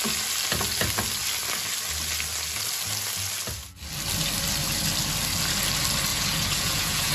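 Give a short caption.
Veal shanks sizzling in hot olive oil in a frying pan, a steady frying hiss.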